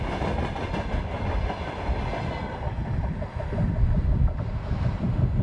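Freight train of tank wagons rolling past, steel wheels clattering over the rail joints; about three seconds in the last wagon goes by and the clatter fades, leaving a low rumble.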